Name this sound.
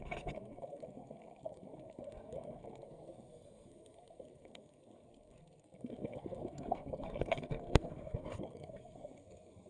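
scuba bubbles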